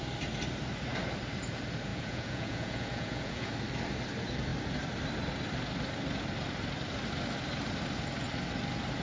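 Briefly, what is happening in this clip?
Steady mechanical hum of airport apron machinery, with a thin constant whine over it. A few brief clicks and knocks cut in.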